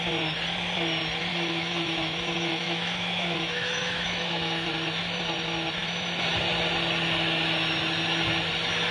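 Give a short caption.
Electric angle grinder with a sanding disc running steadily while sanding wood, its motor whine holding one pitch.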